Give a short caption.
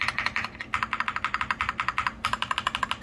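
Custom-built KBD75 V3.1 mechanical keyboard being typed on.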